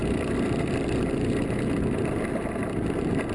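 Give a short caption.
Lazair III ultralight's twin small engines running steadily while taxiing.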